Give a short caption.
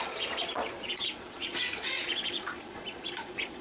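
A brood of ducklings peeping continually as they swim in a bathtub, with louder stretches of water splashing now and then.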